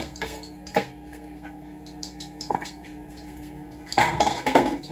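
Tinned tomato pieces in juice being tipped into a pan of cooking vegetables: wet squelches and drips with a few light knocks, then a louder burst of pan clatter about four seconds in.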